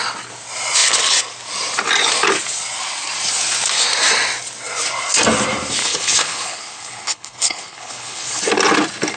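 Hand tools and metal being handled at the base of a cast iron radiator: scattered knocks and clinks with rubbing in between, the sharpest knock about five seconds in and a quick cluster near the end.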